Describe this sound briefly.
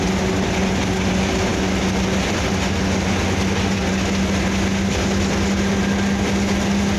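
Pakistan Railways PHA-20 diesel locomotive running along the line, heard from inside its cab: a steady engine drone over the rumble of wheels on track.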